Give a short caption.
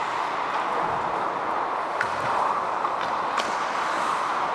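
Ice hockey play heard from a skating referee.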